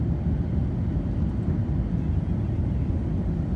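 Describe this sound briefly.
Steady low rumble of an airliner cabin in flight, with a few faint brief ticks.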